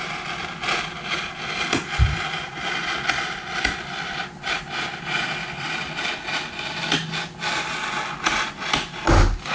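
A pen scratching along a rocket body tube as lines are drawn on it, with light handling knocks. A sharp, louder knock comes about nine seconds in, followed by louder rustling of the tube being handled.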